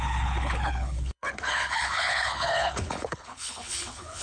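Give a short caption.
Roosters crowing again and again, several long crows in turn, with clucking between them.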